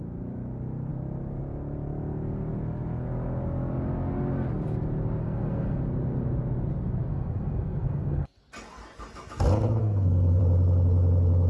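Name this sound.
car engine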